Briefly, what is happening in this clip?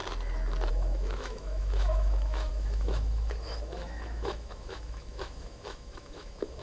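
Close-miked crunching and chewing of a pani puri, its crisp hollow shell cracking and squishing with the spiced water in the mouth.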